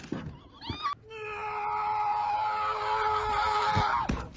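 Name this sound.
cry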